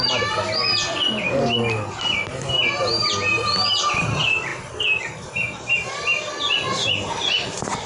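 A small bird chirping: a quick series of short, high notes that settles into a steady repeated run in the second half.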